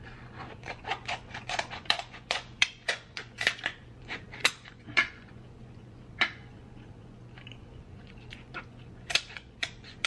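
Scissors snipping and cracking through a king crab leg's shell: a quick run of sharp snaps for about four seconds, a single snap, then a few more near the end.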